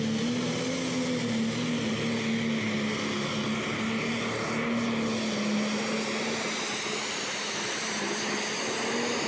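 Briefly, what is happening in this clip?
Light-limited pro stock pulling tractor's turbocharged diesel engine running flat out while pulling the weight sled, a high turbo whistle over the engine note.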